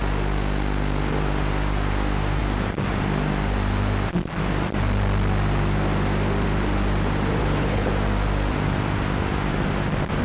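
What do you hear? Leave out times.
FPV racing quadcopter in flight, heard through its recorded onboard feed: a loud, steady buzzing hum over hiss, with a few brief whines that rise and fall.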